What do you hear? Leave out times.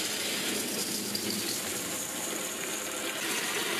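Dry glutinous rice pouring from a bag into a stainless steel basin: a steady hissing rattle of grains on metal.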